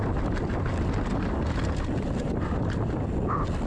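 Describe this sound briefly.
Wind buffeting a handlebar-mounted action camera's microphone while a mountain bike rolls over a packed-dirt trail, a steady rumble with light clicks and rattles from the bike.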